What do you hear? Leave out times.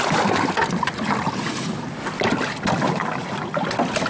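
Water sloshing and splashing in a plastic cooler holding live bass, with irregular splashes and knocks.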